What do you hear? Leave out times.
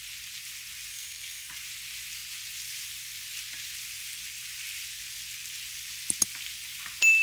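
Onion, green pepper and sliced mushrooms sizzling in olive oil in a frying pan, stirred and scraped with a wooden spoon, with small clicks from the spoon.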